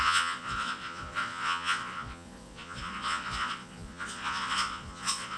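Ice cubes clinking and rattling against a drinking glass of iced coffee with milk as it is stirred with a bamboo straw, in quick irregular runs of clicks with a short lull partway through.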